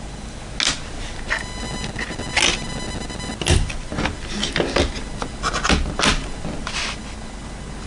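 Plastic CD jewel case being handled: about seven sharp, irregular clicks and snaps as the disc is pressed onto the tray's centre hub and the case is snapped shut.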